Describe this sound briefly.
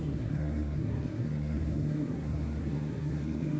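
River car ferries' diesel engines droning steadily underway, a deep even hum with no change in speed.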